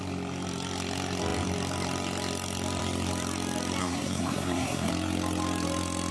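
Kohler 14 HP engine of a racing ketinting longtail boat running flat out at a steady pitch during a speed run.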